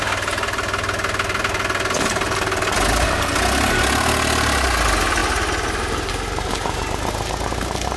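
Tractor engine running with a steady low chug. It grows louder about two and a half seconds in and then slowly fades. There is one short knock about one and a half seconds in.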